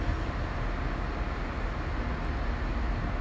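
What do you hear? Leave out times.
Class 37 diesel locomotive's English Electric engine running steadily, with a steady high tone held over the engine noise.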